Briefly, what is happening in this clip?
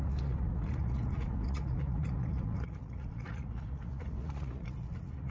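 Close-up chewing of a sauced, breaded chicken tender: many small wet mouth clicks and squelches.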